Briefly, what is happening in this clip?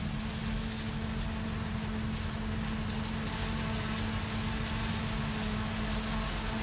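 Self-propelled forage harvester running steadily as it chops corn for silage, with a silage truck running alongside.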